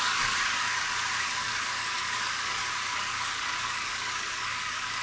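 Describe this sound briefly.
Steady hiss of a rain-soaked street.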